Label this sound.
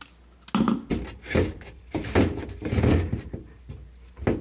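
filter housing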